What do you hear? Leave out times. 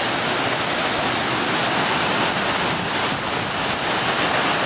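Roaring River's white water cascading steeply over a jumble of boulders at the Alluvial Fan waterfall: a loud, steady rush of water close to the microphone.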